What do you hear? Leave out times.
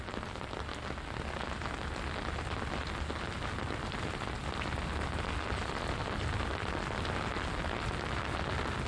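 Steady rain falling, a dense patter of drops on the pavement and surfaces around, over a steady low rumble.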